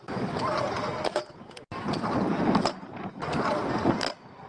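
Stunt scooter wheels rolling over concrete, with several sharp clacks from the deck and wheels striking the ground and coping.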